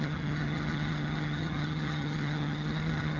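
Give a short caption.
Deadcat multirotor's brushless motors and propellers humming steadily in low hover, heard from the onboard camera.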